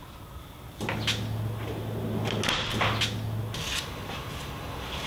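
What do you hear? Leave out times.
Several sharp snaps and knocks.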